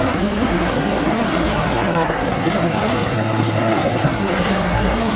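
Military helicopters running at full power, a steady rotor beat over engine noise.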